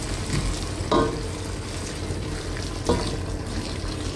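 Low, steady sizzle of olive oil and onion frying in a steel pot under layered kibbeh patties, broken by two sharp knocks, the louder about a second in and a weaker one about two seconds later.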